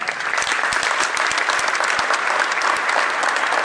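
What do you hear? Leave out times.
Crowd applauding.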